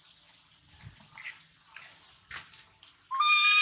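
A baby macaque gives one loud cry near the end, a held, high call lasting well under a second that drops in pitch as it stops. Before it there are only faint scattered clicks and rustles.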